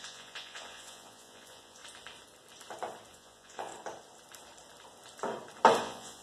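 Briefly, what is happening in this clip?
Omelette frying in a pan with a steady soft sizzle, while a utensil scrapes and knocks against the frying pan in about eight short strokes at irregular times.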